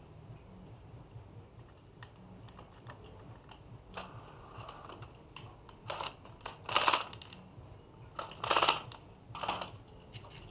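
Utility knife cutting open stiff plastic blister packs of memory cards: scattered light clicks, then several short crackling bursts of plastic, the loudest two a little after halfway.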